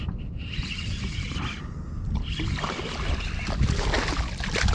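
Fishing reel being cranked, then a hooked speckled trout thrashing and splashing at the surface from about halfway through, over a steady rumble of wind on the microphone.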